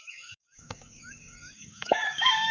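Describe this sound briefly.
A steady high-pitched insect drone with many small bird chirps throughout.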